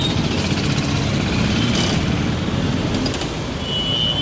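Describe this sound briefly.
Dense city road traffic heard from a moving two-wheeler: motorcycle and car engines running with road noise, and vehicle horns honking again and again.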